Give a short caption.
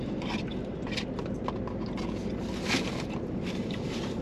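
Eating sounds in a car cabin: a fork scraping and tapping in paperboard takeout boxes, with chewing, over the steady hum of the running car.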